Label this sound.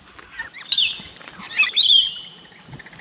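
parrot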